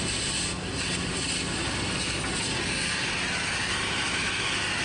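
Gas cutting torch burning with a steady hiss, growing louder about three seconds in.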